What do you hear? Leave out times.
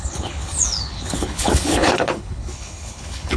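Irregular rubbing, knocking and clicking as a hand works a replacement oxygen sensor and its wiring lead into place under a car's engine, over a steady low hum.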